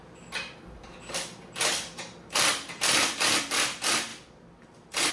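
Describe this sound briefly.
Ratchet wrench being cranked to tighten a 19 mm Nylock nut, a quick rattle of clicks on each back-swing.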